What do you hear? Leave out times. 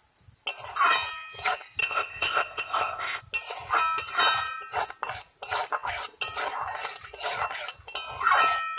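A spatula scraping and knocking against a steel kadai while a thickening milk-and-egg mixture is stirred and cooked down.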